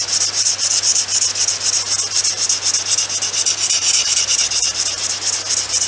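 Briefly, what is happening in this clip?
A Mercator knife blade drawn across 5000-grit sandpaper on a hand-held block in quick, light, repeated strokes, giving a fine scratchy hiss as the edge is honed back to shaving sharpness.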